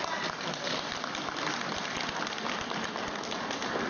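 An audience applauding, many hands clapping, with crowd voices mixed in.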